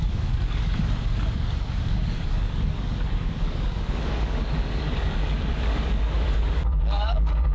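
BMW X5 SUV's engine running with a deep, steady sound, heard from outside the car. About six and a half seconds in, the high end drops away and the sound turns muffled, as heard from inside the cabin.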